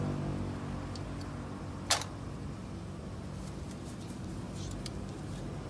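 Metal hand tools clicking and clinking against the fittings of a truck engine being taken apart for overhaul. One sharp click about two seconds in is the loudest, with a few lighter clicks later. A low engine-like hum fades out in the first second.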